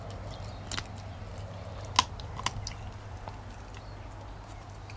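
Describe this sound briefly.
Leonberger puppy chewing a raw chicken frame.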